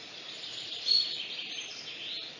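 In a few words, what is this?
bird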